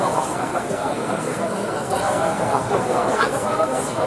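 Indistinct voices of people talking in the background, with no clear words, at a steady level.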